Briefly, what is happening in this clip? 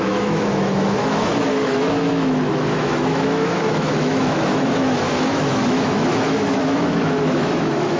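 Several dirt-track modified race cars' engines running around the track, their pitch rising and falling as they throttle up and back off, heard at a distance from the grandstand.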